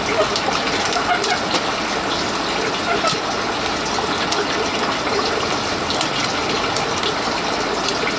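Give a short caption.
Water running steadily.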